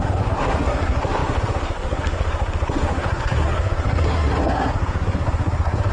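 Motorcycle engine idling with a steady, rapid low pulse, briefly louder just under four and a half seconds in.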